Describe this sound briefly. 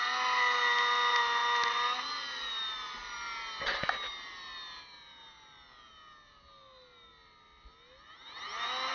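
Plunge router with a 25.4 mm core box bit milling a groove in aerated concrete block. Its high motor whine dips in pitch and recovers as the cut loads it.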